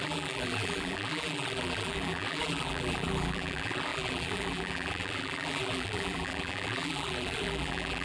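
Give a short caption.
Yamaha F1ZR two-stroke moped engine on its stand, revved again and again by hand through an aftermarket exhaust, its pitch rising and falling with each blip of the throttle.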